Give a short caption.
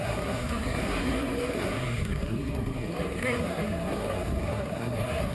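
Minisprint race car's engine heard from on board, running hard round a dirt oval.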